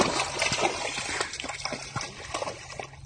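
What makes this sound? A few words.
water splashing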